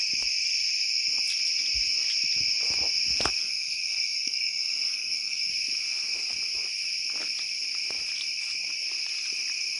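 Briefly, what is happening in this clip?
Steady, unbroken high chorus of night insects, with scattered footsteps and rustles through brush.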